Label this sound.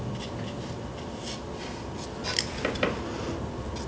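paintbrush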